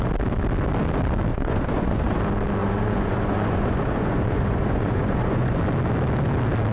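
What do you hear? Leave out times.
Onboard audio from an electric-powered FPV model plane in flight: a loud, constant rush of wind and noise over a low motor-and-propeller drone whose pitch shifts as the throttle changes.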